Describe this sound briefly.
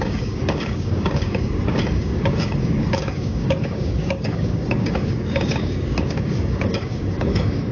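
Metal spatula stirring, scraping and clattering against a large iron kadai as onions and tomatoes fry, over a steady frying sizzle and the rush of the gas burner.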